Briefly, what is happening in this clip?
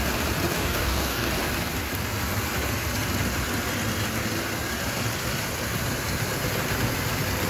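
Märklin HO model trains rolling over the layout's track: a steady, even rattling of small wheels on the rails.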